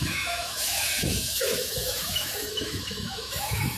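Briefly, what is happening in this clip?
Shirt armhole press machine hissing steadily as it works.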